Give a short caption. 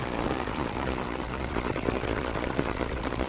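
Steady rain falling, a dense, even ticking of drops hitting surfaces.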